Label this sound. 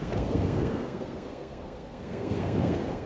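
ocean waves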